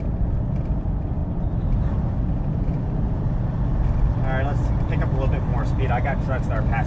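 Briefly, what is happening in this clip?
Steady low engine and road drone inside a semi-truck cab cruising at highway speed.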